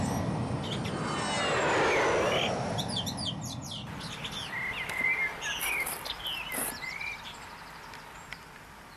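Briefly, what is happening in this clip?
Small birds chirping in short, scattered calls.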